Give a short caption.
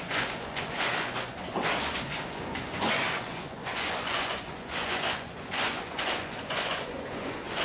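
A vintage 1906 wooden streetcar running along its track, heard from inside the car: a steady running noise of wheels on rail with constant rattling and knocking from the wooden body and fittings.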